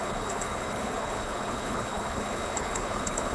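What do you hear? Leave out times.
Several faint computer-mouse clicks, some in quick press-and-release pairs, over a steady recording hiss.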